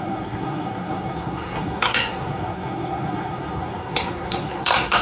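Metal spoon clinking against a glass bowl as yogurt is scooped out: a couple of clinks about two seconds in, then a quick run of four or five near the end, over a faint steady hum.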